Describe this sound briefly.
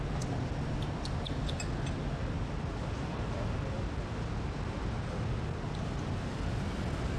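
Steady rumble of road traffic.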